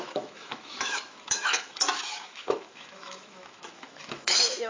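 Tableware at a meal: spoons and cutlery clinking and scraping against bowls and plates in a string of separate sharp clicks and scrapes, with a louder scraping rustle near the end.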